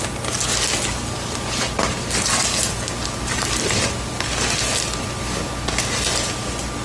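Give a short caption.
Spatula folding beaten egg whites into a thick batter in a bowl: faint, soft scraping and squishing strokes.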